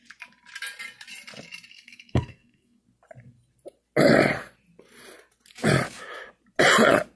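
A man coughing three times in the second half, a second or so apart, from sinus drainage running down his throat. A single sharp click comes about two seconds in.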